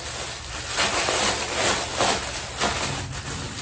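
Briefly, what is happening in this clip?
Clear plastic bag crinkling and rustling irregularly as it is handled and pulled open.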